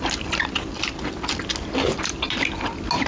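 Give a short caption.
Close-miked chewing and mouth sounds of people eating: many small irregular clicks, smacks and crunches.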